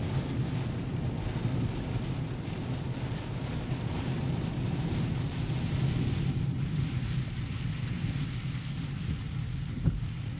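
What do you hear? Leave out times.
Hurricane rain and gusting wind lashing a car, heard from inside the cabin as a steady rush with a low rumble underneath.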